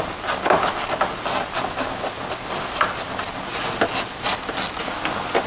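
Hand ratchet clicking in short strokes while tightening quarter-20 bolts on a firewall cover: a quick, uneven run of light metallic ticks, with a sharper tap about three-quarters of a second in and another about three seconds in.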